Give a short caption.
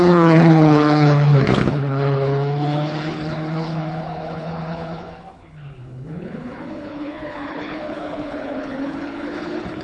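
Rally car engines revving hard as several cars slide through a corner one after another, pitch rising and falling with gear changes and throttle lifts, with tyre squeal from the powerslides. The first to pass is a Ford Escort Mk2 rally car.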